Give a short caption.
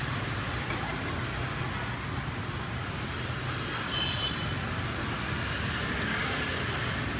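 Steady street traffic noise.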